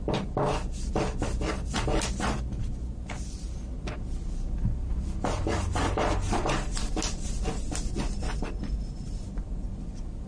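Wooden rolling pin rolling back and forth over a small round of dough on a starch-dusted tabletop. It makes a run of quick rubbing strokes, with a quieter pause partway through.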